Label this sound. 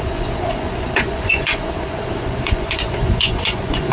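router collet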